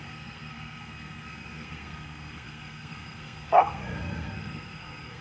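Dog growling low and steady over a bone, with one short sharp bark about three and a half seconds in, after which the growl briefly swells.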